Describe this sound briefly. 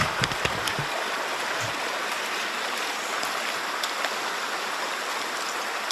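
Small stream rushing steadily over little cascades.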